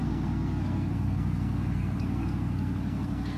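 Steady low hum of a running engine or motor, unchanging throughout.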